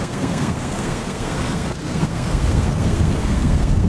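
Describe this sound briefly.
Heavy rain pouring steadily in a thunderstorm, with a deep rumble of thunder swelling and fading underneath.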